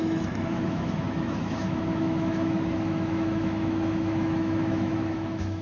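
Steady whirring hum of the laser tattoo-removal equipment's cooling fan, with a constant low tone.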